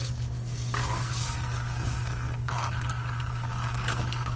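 Scraping and rustling of a hand tool turning the engine's spin-on oil filter loose, over a steady low hum.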